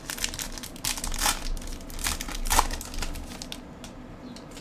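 Baseball card pack wrapper being torn open and crinkled: a dense run of crackles for about the first three and a half seconds, then lighter rustling as the cards are handled.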